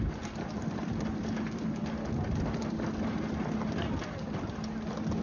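Fishing boat's engine running with a steady low hum under a constant hiss of splashing water, with scattered sharp taps and clicks.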